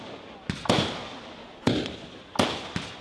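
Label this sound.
fireworks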